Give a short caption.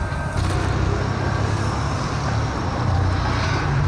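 Steady low rumble of road traffic.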